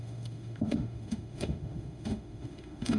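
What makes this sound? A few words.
slime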